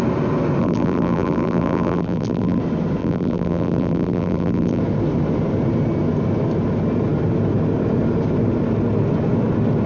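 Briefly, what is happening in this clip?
Pilatus PC-12's single PT6A turboprop and propeller heard from inside the cabin while taxiing: a steady low drone with a thin high turbine whine that climbs slowly in pitch.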